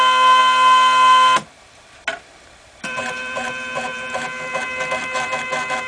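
Stepper motors of a homemade CNC pen plotter whining at a steady pitch as the axes move. The whine stops suddenly about one and a half seconds in, with a single click in the pause, then starts again more quietly with irregular clicking, which the builder takes for the Y axis binding and skipping steps.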